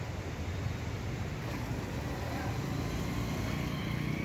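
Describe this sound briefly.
Road traffic on a flooded street: motor vehicle engines running under a steady hiss.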